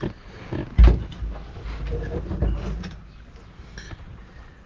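Handling noise from a camera being moved and repositioned: a loud knock about a second in, then knocking and rubbing that dies down after about three seconds.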